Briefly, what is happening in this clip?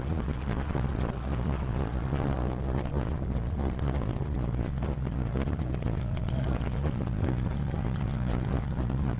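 Heavy wind buffeting on the microphone of a motorcycle cruising at freeway speed, over a steady low engine drone.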